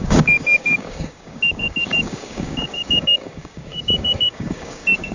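Arva Evo 5 avalanche transceiver in search mode beeping in quick groups of short high beeps, three to a group at first and then four, with the pitch stepping up as the distance to the buried beacon closes to about half a metre. A single sharp knock sounds under half a second in.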